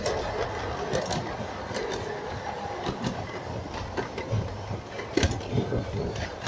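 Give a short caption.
LGB G-scale model train running along its track, heard from on board: a steady mechanical running noise with frequent irregular clicks and knocks of the wheels over the track.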